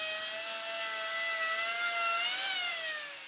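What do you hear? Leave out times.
Electric plunge router with an edge guide running a cut along a board.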